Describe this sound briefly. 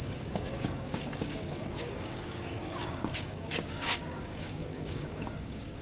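Tennis ball hit back and forth with rackets in a rally: several sharp pops at uneven spacing.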